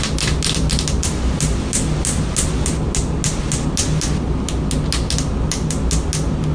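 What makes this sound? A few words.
fingernail tapping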